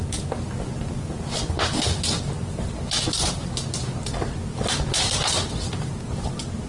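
Small dog playing with a rubber ball toy on a wooden floor: three bursts of rapid clicking and clattering as the toy and its claws knock on the floor.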